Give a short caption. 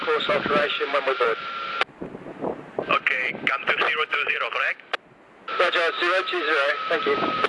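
Marine VHF radio chatter: bursts of thin, narrow-sounding voice that switch on and off abruptly, some with a steady whistle under them.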